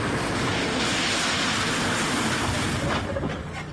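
VW Golf on Continental tyres braking hard from 70 mph through a film of standing water: a steady rushing hiss of tyre spray and road noise that swells in the middle and dies away in the last second as the car slows.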